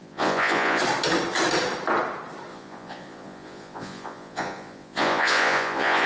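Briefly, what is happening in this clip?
Table football game in fast play: quick runs of sharp plastic clacks and knocks from the ball, the players on the rods and the table walls.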